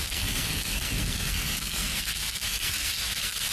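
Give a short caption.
Steady gentle rain falling onto a lake.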